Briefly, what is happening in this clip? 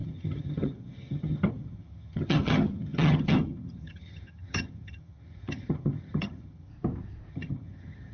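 Metal clanks and knocks as a driveshaft yoke and hand tools are handled on a steel pickup tailgate, coming in several clusters with quiet gaps between.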